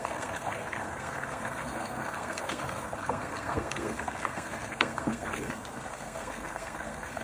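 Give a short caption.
Pulao rice and stock bubbling at a boil in a pan, a steady watery hiss, with scattered sharp knocks of utensils against the pan.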